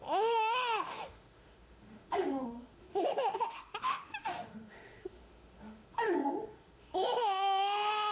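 A baby laughing in repeated high-pitched bursts, with a choppy run of short laughs in the middle and the longest, steadiest laugh near the end.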